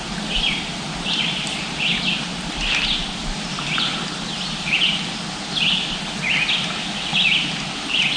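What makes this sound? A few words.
bird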